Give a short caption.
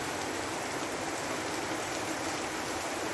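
Heavy rain pouring steadily, a dense even hiss with no pauses.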